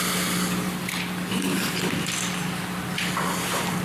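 Courtroom ambience while waiting for the jury: a steady low hum under light rustling and shuffling, with a few scattered knocks.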